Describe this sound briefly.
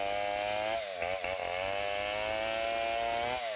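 Stihl 070 two-stroke chainsaw ripping along a log.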